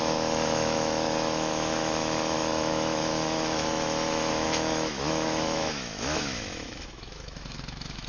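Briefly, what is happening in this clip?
Two-stroke petrol hedge trimmer starting with a few uneven revs.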